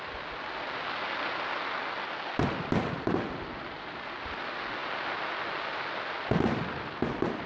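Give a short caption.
Aerial fireworks shells bursting.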